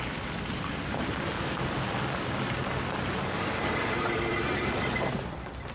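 Vintage car driving up a dirt farm track, its engine and tyre noise growing louder, then slowing and stopping about five and a half seconds in.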